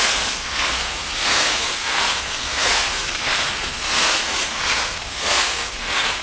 Walking through dead leaves piled at the side of the path, at Brecon Promenade in November. Sound of a weir on the river Usk in the background. Recorded with a Tascam DR-05 with Deadkitten.
leaves, autumn